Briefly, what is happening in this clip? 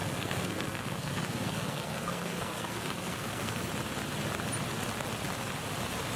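Heavy rain falling steadily.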